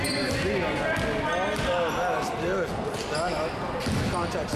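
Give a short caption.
Basketball being dribbled on a hardwood gym floor among the voices of players and spectators, with short high squeaks of sneakers on the court.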